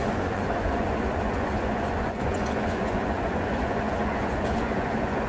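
Steady low rumbling background noise with a faint hiss, unchanging throughout and with no distinct events.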